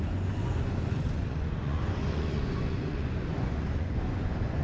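Steady street noise of motor traffic running past, a low rumble with no single event standing out.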